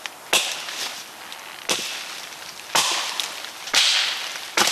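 Plumb double-bit axe chopping branches off a felled tree: five sharp strikes about a second apart.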